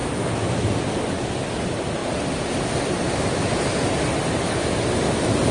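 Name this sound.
ocean waves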